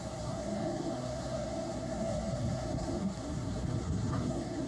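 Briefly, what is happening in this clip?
Komatsu PC200LC hydraulic excavator's diesel engine running steadily under load while it digs and swings.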